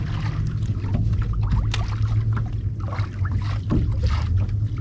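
Steady low hum from the fishing boat, with water splashing and trickling and scattered small clicks and knocks.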